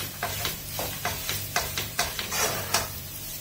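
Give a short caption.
A spatula scraping and knocking in a nonstick frying pan as potato, peas and minced meat are stirred together, in irregular strokes over a steady low hum.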